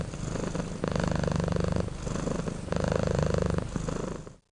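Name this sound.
cat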